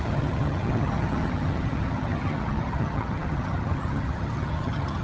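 Steady road traffic noise of a busy city street: cars and a taxi passing close by, heard mostly as a low rumble.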